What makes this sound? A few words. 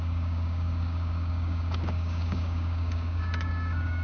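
vehicle engine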